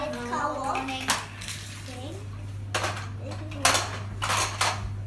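Plastic toys clattering and rattling in several short bursts as a child rummages through a toy bin. A child's voice is heard briefly at the start.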